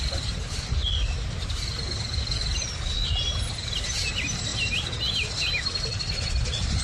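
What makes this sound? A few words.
bird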